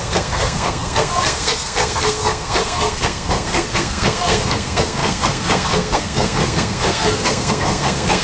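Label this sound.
steam locomotive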